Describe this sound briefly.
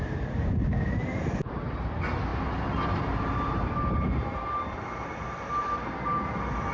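Steady rumble of vehicle traffic, broken by several abrupt cuts.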